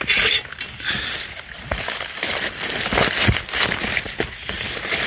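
Dry leaf litter and leafy plants rustling and crackling in irregular bursts as a hand pushes through the forest floor vegetation to pick a mushroom.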